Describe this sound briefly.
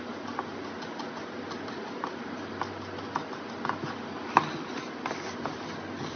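Small irregular ticks and taps of a paintbrush dabbing paint onto a plastic mask.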